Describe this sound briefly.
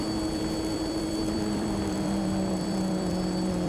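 Multirotor camera drone's propellers and motors whirring steadily, a low hum under a thin high whine.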